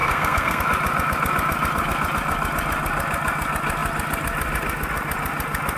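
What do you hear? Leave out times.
Single-cylinder Kubota RT120 diesel on a two-wheel walking tractor, running steadily while it drags a tiller through a muddy rice paddy, with a fast, even beat of firing strokes.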